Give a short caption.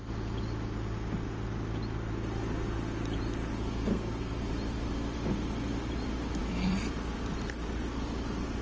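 Steady cabin noise of a car driving on a wet highway: a low engine and road drone with the even hiss of tyres on the wet road, and a few faint clicks.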